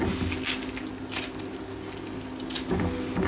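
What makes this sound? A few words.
handling noise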